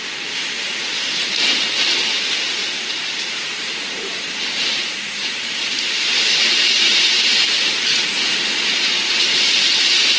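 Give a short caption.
Heavy wind-driven downburst rain beating against window glass.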